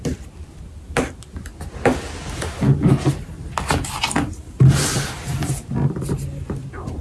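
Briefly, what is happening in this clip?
Knife spreading lightweight spackling over a round box as fake cake frosting: soft scrapes and scattered light taps and clicks.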